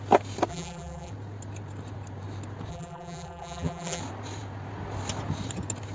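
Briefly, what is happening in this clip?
Scattered metallic clinks and knocks of hand tools and fittings being worked on the turbocharger.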